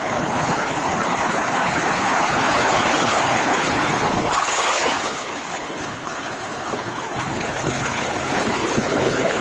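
Ford Bronco Everglades fording a flooded, muddy trail: a steady rush of splashing water churned up by the tyres, with the engine's low hum underneath. The sound cuts off suddenly near the end.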